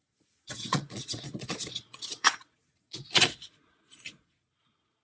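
Washi tape and planner paper being handled: about a second and a half of scratchy rustling and rubbing as the tape is pressed onto the page, then two short scratchy tearing sounds about two and three seconds in.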